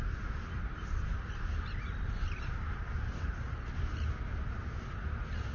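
Terns calling: several short, harsh calls at scattered moments over a steady background of many birds, with a low rumble underneath.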